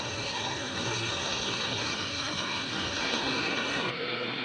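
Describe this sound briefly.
Freight train of hopper wagons rolling past close by behind an electric locomotive: a steady rumble of wheels on rail with faint whining tones.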